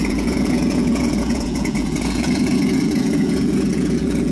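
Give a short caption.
LS-swapped Dodge Ram's GM LS V8, fitted with a new TSP Stage 4 camshaft, idling steadily just after a cold start.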